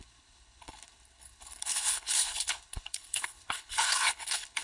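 A plastic Casio scientific calculator handled on a wooden desk: short scraping rubs and a run of sharp plastic clicks and taps as it is picked up and turned over, starting about two seconds in.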